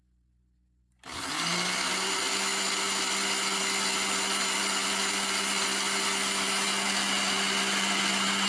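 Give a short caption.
Countertop blender running steadily while blending an herbal mixture into a liquid syrup.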